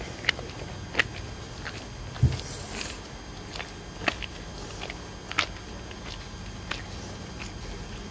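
Gloved hands handling and turning a glue-coated rocket propellant grain: scattered small clicks and sticky ticks, with a soft low thump about two and a half seconds in followed by a brief hiss.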